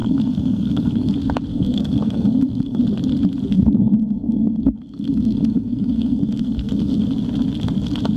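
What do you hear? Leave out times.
Steady low underwater drone picked up through an underwater camera.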